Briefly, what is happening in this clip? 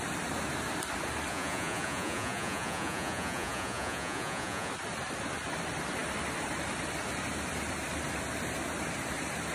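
Creek water rushing over rocks and down a small cascade.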